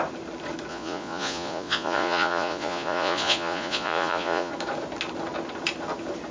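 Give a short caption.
Scattered clicks and knocks of plastic parts being handled and fitted onto a ring light's mount and stand.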